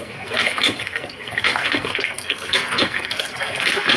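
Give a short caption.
Water splashing and dripping in a metal basin as feathers are plucked from a scalded chicken and the bird is dipped and shaken over it, in irregular wet splashes.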